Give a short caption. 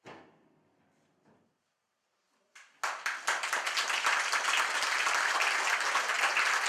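Audience applauding.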